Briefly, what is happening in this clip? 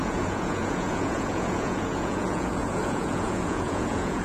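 Steady rush of water from a bottle-type cooling tower's rotating sprinkler pouring down through the tower, driven by one circulating pump just switched on, with a low hum beneath.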